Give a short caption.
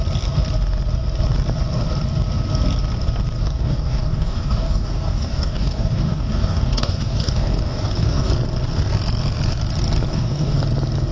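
Harley-Davidson Road King's V-twin engine running steadily as it rides slowly in a large pack of motorcycles, a continuous low rumble from its own and the surrounding bikes' engines.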